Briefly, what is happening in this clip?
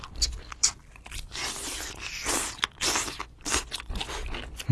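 Close-miked eating of raw seafood, starting with soy-marinated raw crab (ganjang gejang): wet sucking and chewing with many sharp crunches and smacks.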